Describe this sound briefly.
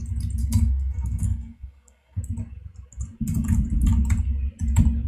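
Typing on a computer keyboard in quick bursts of clicking keystrokes, each with a dull low thump.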